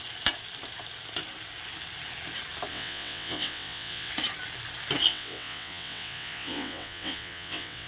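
Whole shrimp frying in butter in a wok, sizzling steadily. A metal spatula stirs them, and its scrapes and clicks against the pan come at irregular moments.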